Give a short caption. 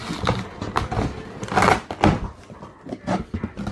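Cardboard shipping box being pulled open by hand: cardboard flaps and packing tape scraping and crackling.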